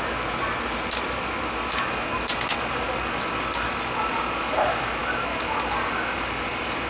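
Wooden kindling sticks burning over lump charcoal in a grill, giving a few sparse sharp crackles over a faint steady hiss, the loudest a pair of pops close together near the middle.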